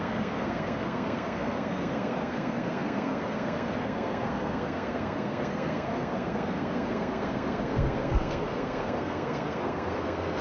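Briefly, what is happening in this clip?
Steady rush of falling water from a waterfall and cascades over rocks.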